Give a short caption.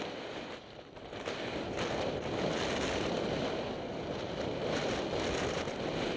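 Downhill mountain bike running fast over loose slate gravel: a continuous rough crunching rumble of tyres on stones and the bike rattling, with scattered sharp clicks and knocks and wind buffeting the microphone.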